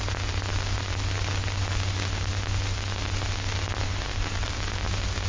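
Surface noise of an old optical film soundtrack: a steady hiss and low hum with scattered faint clicks and pops.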